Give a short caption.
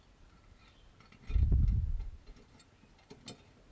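Ratchet wrench clicking in short runs while turning a mower blade bolt under the deck.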